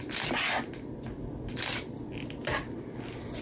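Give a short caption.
A spoon scooping and scraping a moist rice-and-vegetable filling out of a bowl: four short scrapes and taps.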